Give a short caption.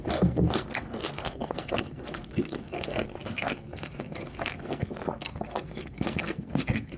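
Close-miked eating of a bacon cheeseburger: bites and wet chewing.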